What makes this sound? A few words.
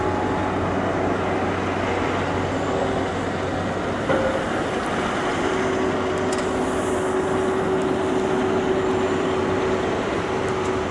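paving machinery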